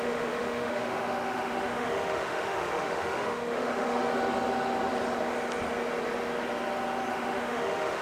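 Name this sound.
machine hum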